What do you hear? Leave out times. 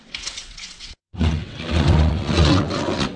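Blue painter's tape being peeled off a freshly painted metal boat hull.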